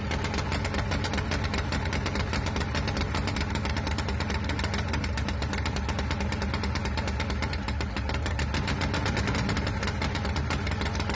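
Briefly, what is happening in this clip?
Tecumseh V-twin engine on a racing lawn mower running steadily, firing out of a short open exhaust pipe.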